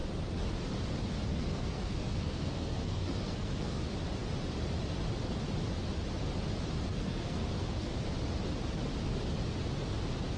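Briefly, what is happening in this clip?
Steady rush of white water from the Little Qualicum River's rapids and waterfall.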